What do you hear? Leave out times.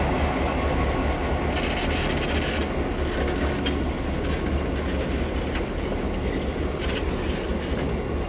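Several EMD SD9 diesel locomotives rolling slowly past, their engines giving a steady low drone while the wheels click over the rail joints.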